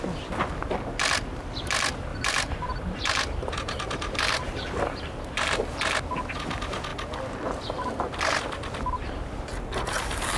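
A stone being set by hand into wet mortar and a mason's trowel working the mortar: a string of short knocks, clicks and scrapes at uneven intervals, over a steady low rumble of wind on the microphone.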